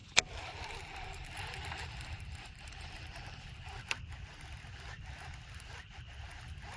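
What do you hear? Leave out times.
A cast with a baitcasting rod and reel.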